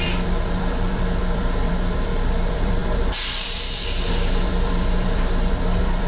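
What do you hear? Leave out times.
The M7 railcar toilet's flush hisses into the stainless bowl.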